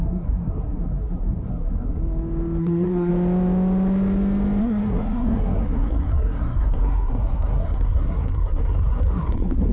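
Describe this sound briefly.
Ferrari F355 Challenge's 3.5-litre V8 at racing speed, heard from inside the cabin over steady wind and road rumble.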